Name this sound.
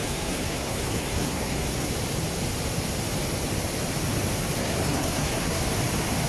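waterfall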